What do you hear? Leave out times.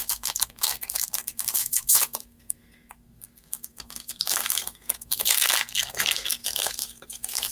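Foil wrapper of a Yu-Gi-Oh! Speed Duel booster pack being torn open and crinkled in the hands.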